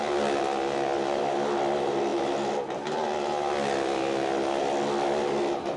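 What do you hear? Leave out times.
Two small hatchback cars and a motorcycle riding round the vertical wooden wall of a well-of-death pit. Their engines rev hard without a break, the pitch rising and falling as they circle, and the sound is enclosed within the wooden cylinder.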